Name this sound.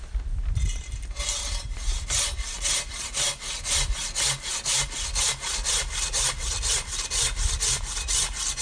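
hand saw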